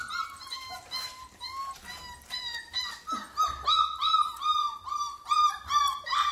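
Puppies whining and yelping: short, high cries that come in a quick run, about three a second, from about two and a half seconds in.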